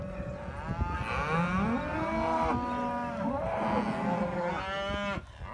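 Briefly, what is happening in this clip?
A mob of heifers mooing, many calls overlapping almost without a break, some rising and some falling in pitch.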